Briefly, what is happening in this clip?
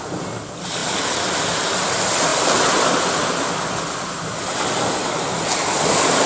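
Wind and small waves washing at the water's edge.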